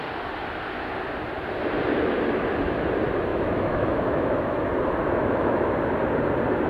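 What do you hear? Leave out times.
Four Allison T56 turboprop engines of a C-130H Hercules running.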